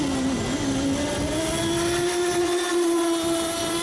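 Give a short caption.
An FSR-O radio-controlled racing model boat's small two-stroke engine runs flat out with a high, steady whine.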